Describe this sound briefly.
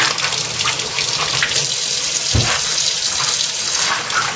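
Kitchen faucet running faintly into a sink as vegetables are rinsed under it, a soft even hiss.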